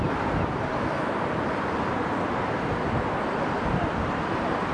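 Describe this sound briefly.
Steady wind rushing over the microphone, an even noise that covers the street sounds below.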